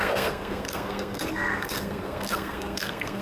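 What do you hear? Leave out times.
Close-miked chewing of rice and fish, with many small wet mouth clicks and occasional crunches. A steady low hum runs underneath.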